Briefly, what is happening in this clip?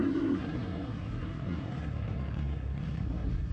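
Motocross motorcycle engine heard up close from an onboard camera, its revs climbing and dropping over and over as the rider works the throttle around the track.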